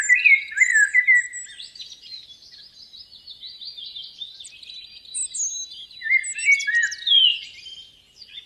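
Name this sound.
bird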